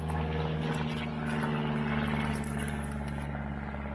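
A steady engine drone, low and continuous, its pitch shifting slightly about a second in.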